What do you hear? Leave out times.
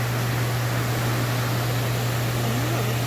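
Turbulent water boiling up in a hydroelectric dam's tailrace from the turbine outflow.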